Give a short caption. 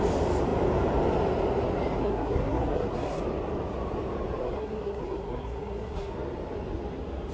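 New York City subway train rumbling along the station track as it slows, with a whine that falls steadily in pitch as the motors wind down.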